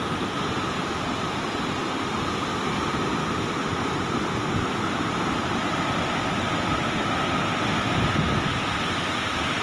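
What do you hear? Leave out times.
Floodwater released through a dam's spillway gates, crashing and churning below: a loud, steady rush of white water.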